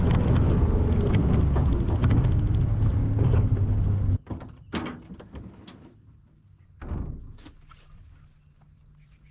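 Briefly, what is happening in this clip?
Suzuki Carry mini truck driving over rough pasture: engine running under a steady low rumble, thick with rattles and bumps, and wind on the microphone.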